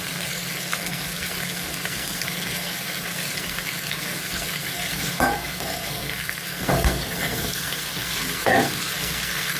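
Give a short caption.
Chicken and vegetables sizzling steadily in an aluminium wok. A few sharp knocks from a metal spatula striking the wok.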